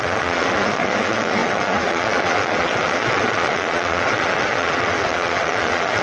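Heavy rain pouring down onto standing water and a corrugated metal roof: a steady, loud hiss with no let-up.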